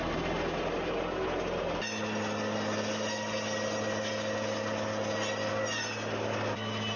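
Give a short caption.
Tractor engine running under load with a front-loader-mounted hydraulic circular branch saw spinning and cutting through hedge branches, a steady mechanical whine over the engine.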